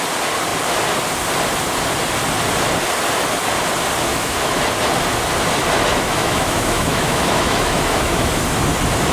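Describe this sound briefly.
Near-hurricane-force straight-line wind and driving rain buffeting a vehicle on the road: a loud, unbroken rush of noise.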